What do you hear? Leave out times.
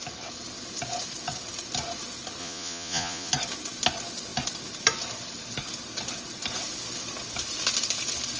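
Food sizzling as it fries in a nonstick frying pan.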